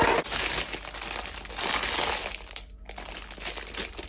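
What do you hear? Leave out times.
Plastic fruit punnet with a film lid crinkling as it is handled and slid across a countertop, in a few separate bursts of rustling.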